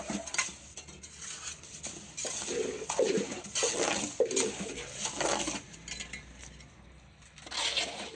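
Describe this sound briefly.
Wet cement mix being scooped with a plastic scoop and slapped and scraped into a wooden mould tray around metal forms.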